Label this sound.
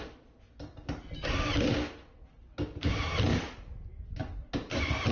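cordless drill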